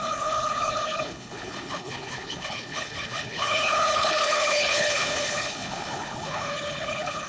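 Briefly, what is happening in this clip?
Radio-controlled Mono 1 X-15 mono hull boat with a Tenshock brushless motor on a 3S LiPo, running at speed: a high electric whine that rises and falls with the throttle.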